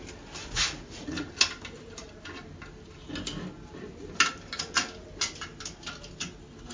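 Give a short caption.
Irregular small clicks and light splashes of water as a hand gropes down in a toilet bowl's trap for a lodged remote control.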